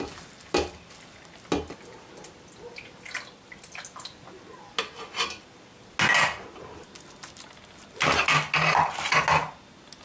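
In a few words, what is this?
cooking pots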